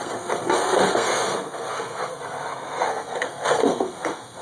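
Cardboard mailing box and paper being handled: irregular rustling, scraping and small knocks as the box is tilted open and searched, louder about a second in and again near the end.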